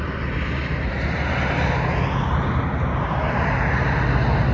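A road vehicle approaching, its engine hum and tyre noise growing steadily louder.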